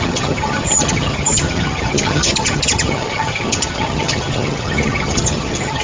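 Hummingbird giving two short, high chip notes about half a second in, followed by a quick run of sharp high ticks.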